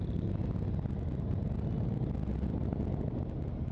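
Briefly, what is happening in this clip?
Motorcycle riding with wind rushing over the camera microphone on top of engine and road rumble.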